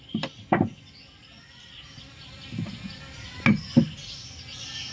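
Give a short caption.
Sharp, irregular knocks of a wooden block hammered onto the spine of a kitchen knife, driving the blade through a frozen red arowana on a wooden plank. About twenty strikes come in short runs.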